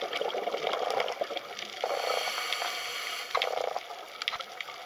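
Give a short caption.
Underwater water noise picked up by the camera.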